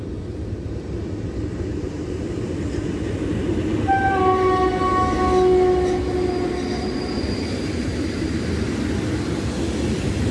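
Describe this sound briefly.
Diesel-hauled train with SM30 shunting locomotives passing slowly, rumbling.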